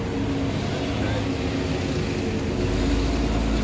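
Low street-traffic rumble that grows louder about three seconds in, under indistinct voices of a crowd.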